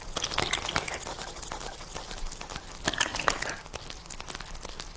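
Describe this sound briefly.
Electroacoustic dance soundtrack of dense crackling and crumpling noise, with three falling swooshes through it.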